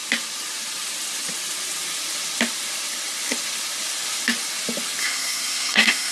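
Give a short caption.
A child's plastic knife chopping mushrooms on a thin plastic cutting board: irregular taps and clicks, some soft and dull, a few sharp loud clacks.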